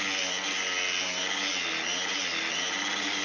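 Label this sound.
power tool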